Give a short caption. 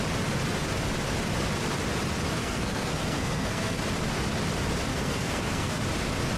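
Steady, even rush of a large waterfall and churning water.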